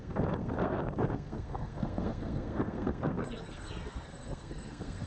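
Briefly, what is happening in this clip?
Gusty wind buffeting the camera microphone, loud and uneven.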